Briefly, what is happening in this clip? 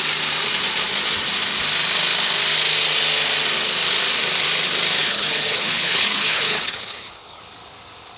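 Loud, steady machine noise from the motor of a precast concrete vibrating table shaking a mould of wet concrete.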